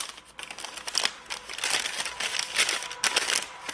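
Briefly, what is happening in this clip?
Packaging crinkling and rustling, with many small clicks and knocks, as a new replacement alternator and its paperwork are handled.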